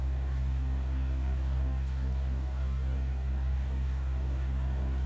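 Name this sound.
hum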